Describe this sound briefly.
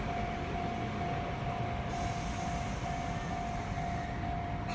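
Sotetsu 8000 series electric train standing at a platform.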